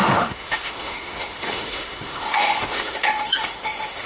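Old boxes and objects being rummaged through on a shelf: a rustling scrape at the start, then scattered light clinks and knocks as items are moved.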